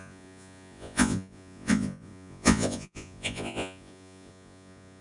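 Computer keyboard keys clicking in five short bursts of typing, spread over about four seconds.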